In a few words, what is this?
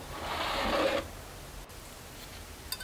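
bird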